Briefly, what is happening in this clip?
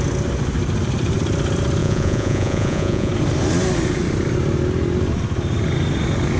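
KTM motorcycle engine running as the bike pulls away and rides in city traffic among other motorcycles.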